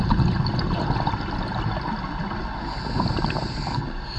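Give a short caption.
Scuba regulator breathing picked up underwater.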